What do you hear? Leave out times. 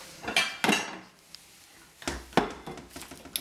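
A few knocks and clatter of handling.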